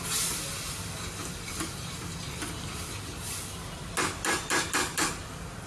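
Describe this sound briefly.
Steel ladle stirring pav bhaji masala frying in oil in a stainless steel pan, over a steady sizzle, as the masala cooks until the oil separates.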